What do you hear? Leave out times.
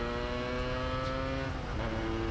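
A Yamaha RX-King's two-stroke single-cylinder engine under way.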